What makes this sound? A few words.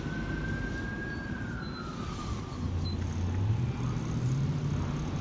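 siren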